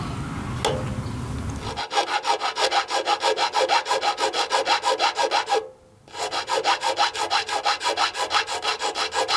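A flat hand file rasping back and forth along the edge of a small, thin aluminium blank cut from a beer can, about seven quick strokes half a second in two runs with a short pause between them. Before the filing starts there is a low rustle of handling and one sharp click about half a second in.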